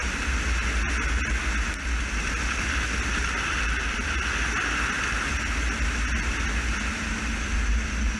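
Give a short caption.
A car driving at a steady pace: continuous tyre, wind and engine noise with a heavy low rumble and no clear revving.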